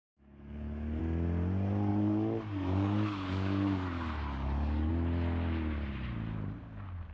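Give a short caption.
Old sedan's engine revving hard while it drifts on snow, the pitch rising and falling again and again.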